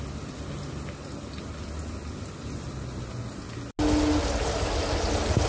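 Pot of chopped tomatoes, onions and mutton cooking over a stove flame, with a steady sizzling, bubbling hiss. It gets louder about three and a half seconds in, when a steady hum joins, and two sharp clicks come near the end.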